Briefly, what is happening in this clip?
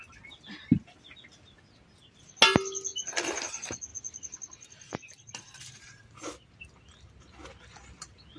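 Curry bubbling and being stirred and ladled in a metal wok, a wet sloshing noise with clinks of utensils on metal.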